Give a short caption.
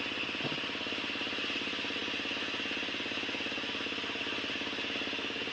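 Vertical band saw running steadily while a timber beam is fed through its blade, an even, continuous sawing noise.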